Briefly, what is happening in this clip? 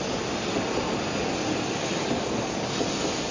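E5 series Shinkansen running into the platform and slowing, a steady rush of wheels and running gear.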